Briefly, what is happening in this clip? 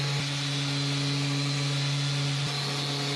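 Random orbital sander running steadily against solid red oak, with the rushing hiss of a dust extractor drawing through its hose.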